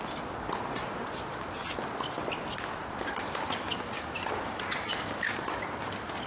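Footsteps and scattered light knocks on a tennis court, irregularly spaced, over a steady background hiss.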